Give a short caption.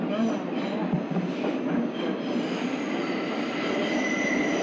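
Bombardier R142 subway car running through a tunnel: a steady rumble of wheels on rail.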